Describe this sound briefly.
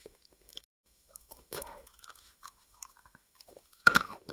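Close-miked chewing and crunching of cream-covered biscuits, with wet mouth clicks, coming in irregular runs broken by short pauses.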